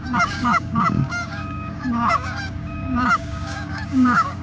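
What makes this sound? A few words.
goose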